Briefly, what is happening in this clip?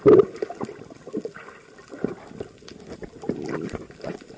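Muffled water sloshing and bubbling heard by a submerged camera.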